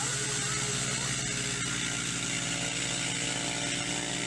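Motorglider's propeller engine running at a steady pitch as the aircraft taxis past close by.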